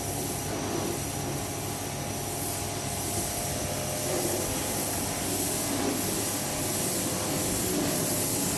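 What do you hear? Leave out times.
Pressure washer running.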